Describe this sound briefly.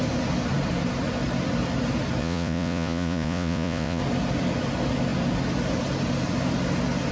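Titanium spinning coin spinning on its dish, a steady low hum made of a few held tones.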